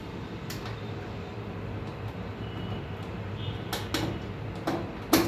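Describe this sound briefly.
Hands working the wires and plastic terminals of a newly fitted control transformer in an elevator control panel.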